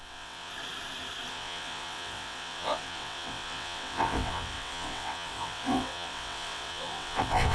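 Kayak paddling: paddle blades splashing in the water with a few knocks, the loudest just before the end, over a steady hiss.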